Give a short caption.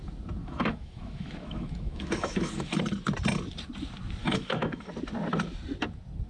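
Irregular knocks and clatters on a kayak as a landed pike and gear are handled for measuring, over a steady low rumble.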